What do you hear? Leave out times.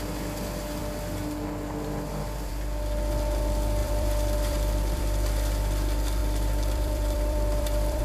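Vacuum cleaner running, its hose sucking up loose hay and dust: a steady motor hum with an even rushing hiss.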